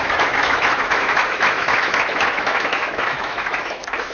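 Audience applauding: dense clapping that thins out near the end.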